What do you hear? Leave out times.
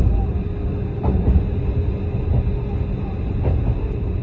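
Steady low rumble of a moving vehicle, with a faint steady hum above it and a few light ticks.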